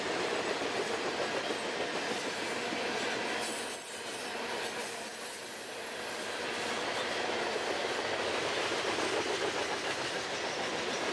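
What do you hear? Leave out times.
Freight train of coal hopper cars rolling past at speed: a steady rumble of steel wheels on rail with repeated clacking as the wheels cross rail joints.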